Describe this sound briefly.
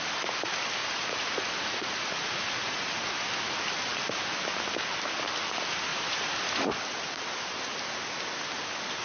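Rain that is not heavy but falls in very large drops, giving a steady hiss with scattered sharp taps as single big drops land close to the microphone.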